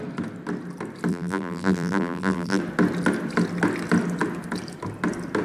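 A metal stirrer clicking steadily against the side of a plastic basin, about four clicks a second, as a liquid fabric-softener mixture is stirred.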